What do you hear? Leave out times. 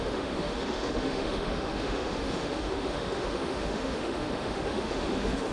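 Steady rainfall, a continuous even hiss of rain coming down.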